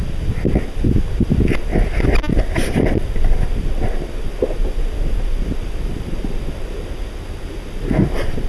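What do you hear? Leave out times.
Wind rumbling on the microphone in uneven gusts at sea, with scattered knocks and rustles from the camera being handled on a kayak.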